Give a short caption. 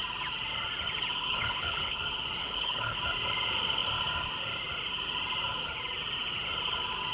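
A dense, steady chorus of many chirping animal calls.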